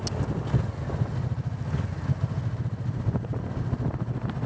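Motorcycle engine running steadily at low road speed, heard from the bike itself as a constant low drone.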